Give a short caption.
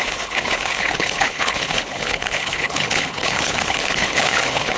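Mountain bike rolling fast down a rough gravel track, a continuous rapid clatter of tyres on loose gravel and the bike shaking over the bumps, heard through a camera clamped to the seatpost.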